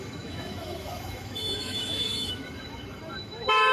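Car horns honking twice: a steady toot about one and a half seconds in lasting about a second, then a louder short blast near the end. Voices and street noise murmur underneath.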